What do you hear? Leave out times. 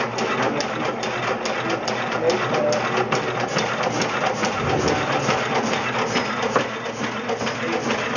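An old cast-iron taffy cutting-and-wrapping machine running.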